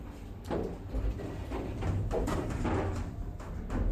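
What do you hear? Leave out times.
A Nechushtan-Schindler hydraulic elevator at work.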